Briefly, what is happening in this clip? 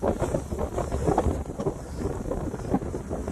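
Speedboat outboard motor running under way with wind buffeting the microphone and rushing wake water, in gusts.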